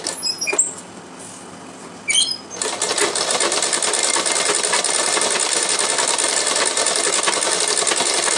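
Sewing machine stitching, starting about two and a half seconds in and then running steadily with a fast, even needle rattle. A few light clicks come before it starts.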